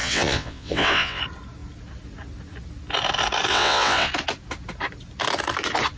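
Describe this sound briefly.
Paper being handled on a work surface: several short bouts of rustling and scraping.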